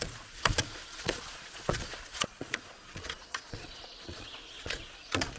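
Footsteps of a hiker walking at a steady pace, about two thudding steps a second.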